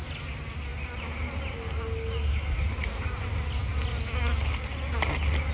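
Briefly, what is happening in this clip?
Flying insects buzzing close to the microphone, as a steady low hum.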